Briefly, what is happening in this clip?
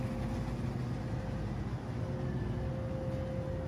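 Steady low mechanical hum of a warehouse store's open refrigerated display cases and air handling, with a faint steady tone or two running over it.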